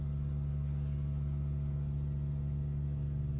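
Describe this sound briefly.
Steady drone of a car's engine and tyres on a wet road, heard from inside the cabin with a window rolled down; the hum holds an even pitch without revving.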